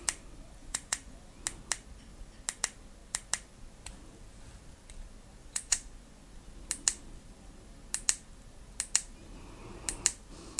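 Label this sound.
device button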